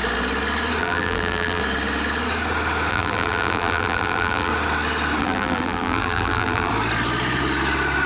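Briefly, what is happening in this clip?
Tractor's diesel engine working hard under load in deep mud, running steadily with its note rising and falling several times as the throttle is worked.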